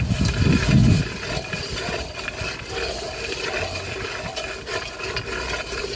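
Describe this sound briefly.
Cocoa beans being dry-roasted, rattling and scraping in a black metal pot as they are stirred with a wooden stick.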